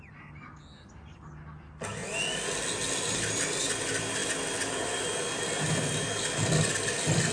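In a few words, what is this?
hand mixer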